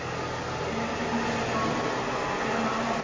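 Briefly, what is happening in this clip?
Steady whir and airflow hiss of a small electric motor or blower.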